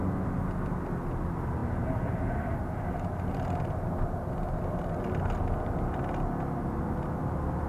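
Ford Fiesta (80 PS) driven at speed on a race track, heard from inside the cabin: steady engine drone under heavy tyre and road noise.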